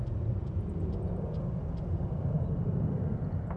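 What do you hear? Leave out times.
Jet noise from a Boeing 737-800's twin CFM56-7B turbofan engines as the airliner flies overhead.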